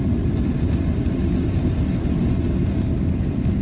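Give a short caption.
Boeing 767-300ER jet engines at takeoff power, heard from inside the cabin over the wing.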